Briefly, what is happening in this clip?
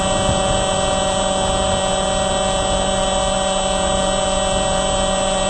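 Motor and propeller of a Tomhe F-22 Raptor profile RC model plane, heard from a camera mounted on the airframe: a loud, steady whine over a rush of air, holding one pitch.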